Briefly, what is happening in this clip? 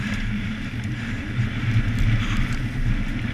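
Downhill mountain bike at race speed on a dirt track: wind rushing over the rider-mounted microphone, the knobby tyres rumbling over the dirt, and frequent sharp knocks and rattles as the bike hits bumps and roots.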